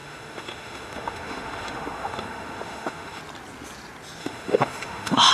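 Close-miked chewing of raw small squid sashimi, with soft wet mouth sounds and small clicks. A few louder smacks come near the end, then one loud brief mouth sound.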